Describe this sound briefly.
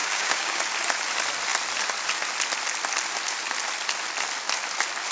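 Large audience applauding, dense clapping that slowly thins out and softens.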